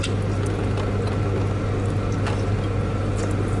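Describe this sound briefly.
Wet raw chicken pieces being handled and lifted out of a plastic bowl of rinse water: soft squelches and drips, with a few faint clicks, over a steady low hum.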